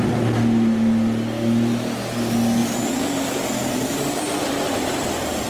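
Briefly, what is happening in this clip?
Tractor-pull tractor engine revving hard under load as it pulls the weight sled.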